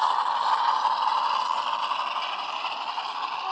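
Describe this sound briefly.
Sound-fitted Bachmann OO gauge Class 47 model's DCC sound decoder playing a Class 47 diesel engine sound through its bass-enhanced speaker.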